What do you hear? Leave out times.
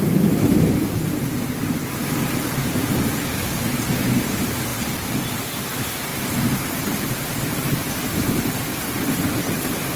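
Heavy rain falling steadily on the street and parked cars.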